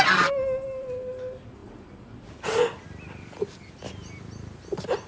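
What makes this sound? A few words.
goose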